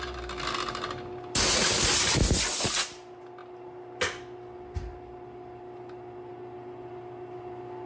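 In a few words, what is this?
grinder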